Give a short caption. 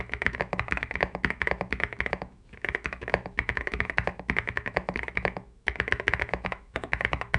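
Typing on a Cidoo ABM081 Stellar mechanical keyboard: factory-lubed Cidoo Carda linear switches under MDA PBT keycaps in a foam-packed, gasket-mounted plastic case.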